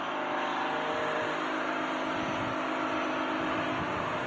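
An engine running steadily at a constant speed: a loud, even drone.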